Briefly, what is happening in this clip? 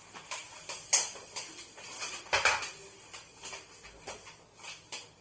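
Irregular light clicks and taps, about a dozen.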